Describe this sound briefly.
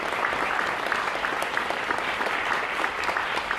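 Audience applauding.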